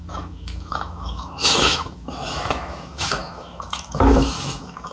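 Chewing and small mouth sounds of someone eating fast food, with a short papery rustle about two seconds in. About four seconds in comes one loud knock as a large paper drink cup is handled and set on the table.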